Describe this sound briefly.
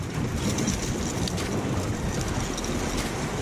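Wind rumbling on the microphone over surf washing against breakwater rocks, a steady noise with a few faint clicks.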